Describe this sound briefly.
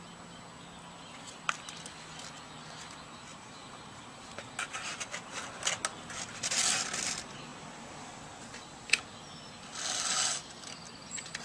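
Handling noise from reconing a subwoofer: scattered small clicks and short rustles and scrapes as hands work the paper cone, spider and tinsel leads into the basket, with a faint steady hum underneath.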